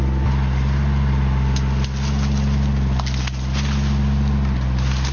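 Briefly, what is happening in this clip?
Chinese mini excavator's engine running steadily as it works its rake through brush, its pitch shifting a little with the load.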